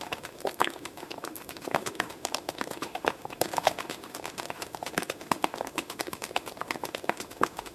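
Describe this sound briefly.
Small blue water-filled plastic fruits being squeezed and rubbed between the fingers, a steady, dense crackling of tiny clicks.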